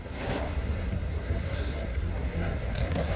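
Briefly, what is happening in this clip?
Small waves washing onto a sandy shore, with wind buffeting the microphone.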